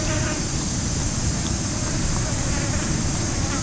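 A steady, high-pitched insect chorus, with a low rumble underneath and a few faint short chirps.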